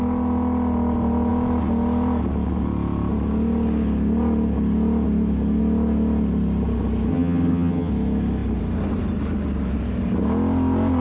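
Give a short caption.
ATV engine running at fairly steady revs, its pitch dipping and picking up again a few times.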